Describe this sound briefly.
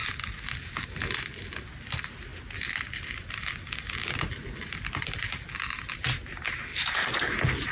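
A paper planner sticker being slowly peeled back off a page, with soft, intermittent crinkling and small tearing sounds as the paper rips while it lifts.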